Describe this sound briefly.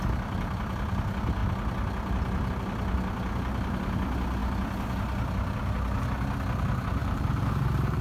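Heavy diesel engine of earthmoving machinery running steadily at a low, even pitch.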